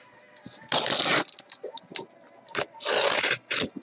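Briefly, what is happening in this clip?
A box cutter slicing the packing tape along the seams of a cardboard case while the tape and flaps are pulled and scraped.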